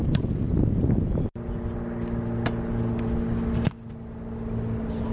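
Wind noise on the microphone with a sharp smack, then after a cut a steady low hum of several held pitches, like an idling engine. Two sharp smacks cut through it, the loudest about three and a half seconds in: a snapped football smacking into the receiver's hands.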